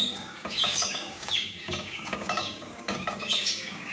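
Small birds chirping in quick, high, short calls, with light clinks of kitchen utensils against bowls and pans.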